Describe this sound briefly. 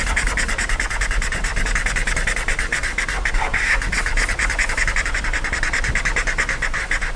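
Felt-tip marker scratching back and forth on paper in quick, continuous shading strokes, colouring in a petal.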